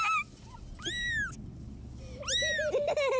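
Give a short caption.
Very young kittens mewing.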